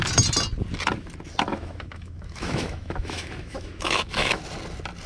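Zipper of an insulated Hobie fish cooler bag being worked, with scraping and rustling as a fluke goes from the landing net into the bag. It comes as a series of short rasps, the longest about three and a half seconds in.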